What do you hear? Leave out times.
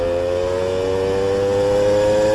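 Jawa 555 moped's 50 cc two-stroke single-cylinder engine running under way.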